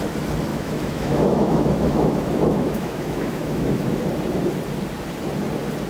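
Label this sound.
thunder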